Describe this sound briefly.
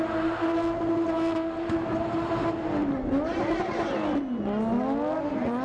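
A BMW E30's enlarged M20 straight-six held at high revs while the car spins donuts, the rear tyres spinning and smoking.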